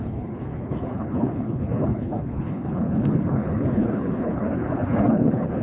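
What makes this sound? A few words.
jet aircraft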